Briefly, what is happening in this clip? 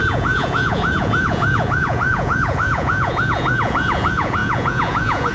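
Fire engine siren on a fast yelp, its pitch sweeping rapidly up and down without a break, over the low rumble of idling motorbikes and traffic.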